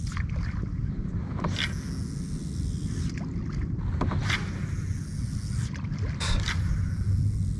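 Water slapping softly against a fishing kayak's hull, a short splash every two to three seconds, over a low steady rumble.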